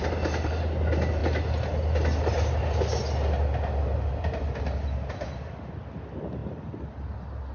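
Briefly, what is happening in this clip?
Two Long Island Rail Road trains passing, one after the other.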